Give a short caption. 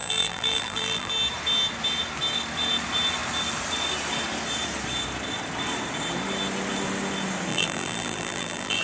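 Road traffic with passing minibuses, auto-rickshaws and cars, and car horns honking repeatedly, typical of a wedding motorcade.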